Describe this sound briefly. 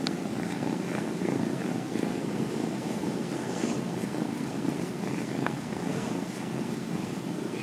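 Young kitten purring steadily while suckling on a finger.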